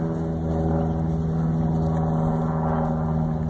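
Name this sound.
motor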